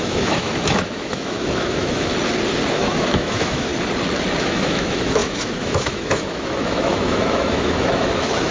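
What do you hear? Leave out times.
Food-processing machinery running with a steady rumble, broken by a few sharp knocks.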